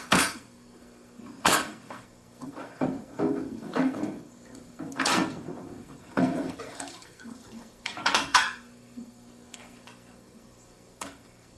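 Dishes and utensils clinking and knocking as they are handled and set into a wire dish drainer at a kitchen sink, in sharp, irregular clatters: a pair right at the start, then more around one and a half, four and a half, six and eight seconds in, and a last one near the end. A faint steady hum runs underneath.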